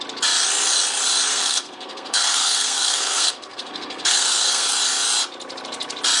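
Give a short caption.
An opal held against a spinning fine polishing wheel on a lapidary machine, in repeated passes.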